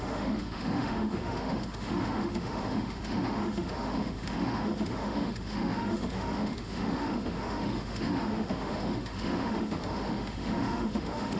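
Oliver 520 baler running empty, its mechanism clattering steadily in a regular pulsing rhythm.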